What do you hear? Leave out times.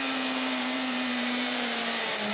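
Suzuki GSX-R750's inline-four engine through a Yoshimura R-11 slip-on exhaust at racing revs.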